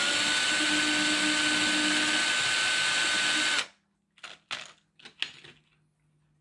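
Cordless drill spinning up and running for about four seconds with a brass 3D-printer nozzle in its chuck held against a flat file, a rasping, grinding noise under a steady motor whine, filing down the nozzle's thread for a tighter fit; it stops suddenly. A few light clicks and taps follow.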